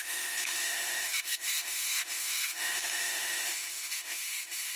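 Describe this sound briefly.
Wood lathe turning a spinning wooden candlestick blank while a hand-held turning tool cuts it, a loud scraping hiss of shavings coming off.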